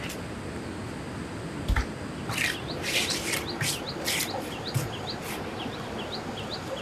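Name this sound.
bird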